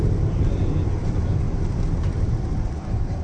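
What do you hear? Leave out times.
Hyderabad Metro train running on an elevated track, heard from inside the carriage.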